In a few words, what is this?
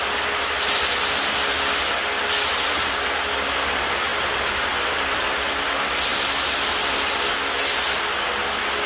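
spray gun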